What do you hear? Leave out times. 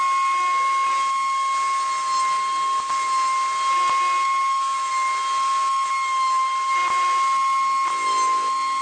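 Table-mounted router switched on.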